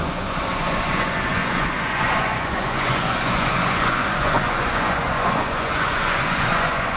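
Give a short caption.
Steady road noise of a moving vehicle.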